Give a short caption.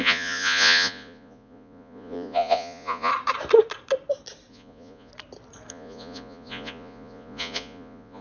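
Laughter.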